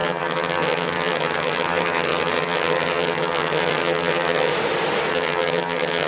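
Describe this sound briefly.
Claas combine harvester running while cutting a standing cereal crop: its engine and the rattling header and threshing machinery make a steady mechanical din that grows gradually louder as the machine comes closer.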